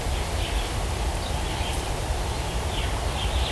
Lieyu Township, Kinmen County - Birds singing
Birds singing, Forest, Wind, Beside the lake
Zoom H2n MS +XY
福建省, Mainland - Taiwan Border, 4 November 2014